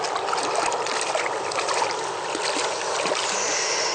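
River current running over a stony bed, with repeated small splashes as a hand-held trout thrashes in the shallow water.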